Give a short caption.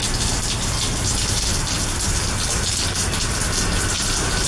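Steady rain falling, with a low rumble from the train underneath.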